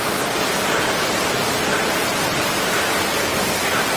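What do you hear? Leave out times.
Toilet roll and kitchen towel packing machine running.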